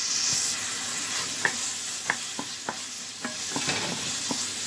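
Onion, garlic and spice paste sizzling in oil in a karahi while a wooden spoon stirs it. The sizzle is loudest in the first second. From about one and a half seconds in, the spoon knocks and scrapes against the pan every half second or so.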